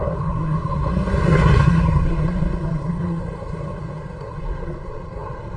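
A motor vehicle passing by: a low engine rumble swells to its loudest about two seconds in, then fades away.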